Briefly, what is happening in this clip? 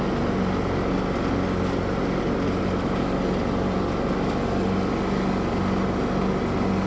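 TroyBilt riding lawn mower engine running steadily at constant speed as the mower drives across the lawn, with an even low drone and no change in pitch.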